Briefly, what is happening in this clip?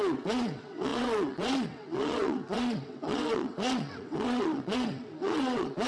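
Loud rhythmic chanting by male voices through a PA system.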